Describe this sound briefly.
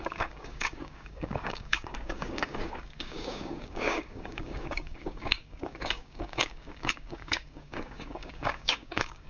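A woman chewing and biting food right against a clip-on microphone: a dense run of short wet crunches and mouth clicks. A faint steady low hum lies underneath.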